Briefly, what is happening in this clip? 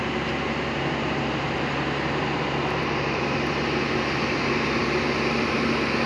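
Tracked JCB excavator's diesel engine running steadily under load as the machine drives down off a flatbed truck.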